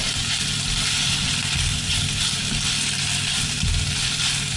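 Beef, egg and vegetables sizzling steadily in a hot frying pan while a spatula stirs and scrapes through them, with a couple of knocks of the spatula against the pan.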